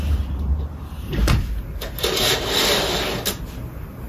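A curtain being drawn along its rail: a knock, then about a second of sliding rasp that ends in a click.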